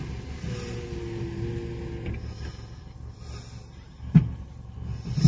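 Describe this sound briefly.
Handling knocks and clicks inside a parked car's cabin.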